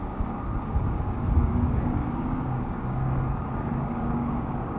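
Steady street noise from riding a bicycle along a town street past parked vehicles: low rumble and wind, with a motor vehicle's engine running nearby.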